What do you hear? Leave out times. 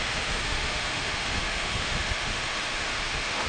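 Steady rushing cabin noise in a Boeing 737-800 cockpit as the airliner rolls along the runway after landing, with a low rumble and bumps from the wheels on the runway surface.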